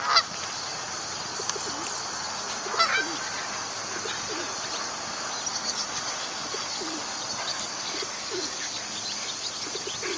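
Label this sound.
goose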